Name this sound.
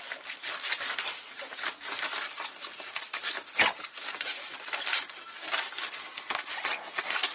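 sailcloth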